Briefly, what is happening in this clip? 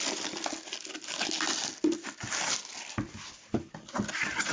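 Plastic shrink wrap being torn and crinkled off a sealed trading-card box.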